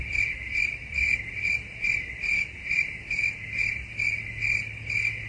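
An insect, cricket-like, chirping in an even rhythm of about two high pulses a second on one steady pitch, over a low rumble.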